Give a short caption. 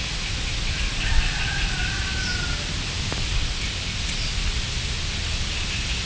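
Steady hiss of background noise.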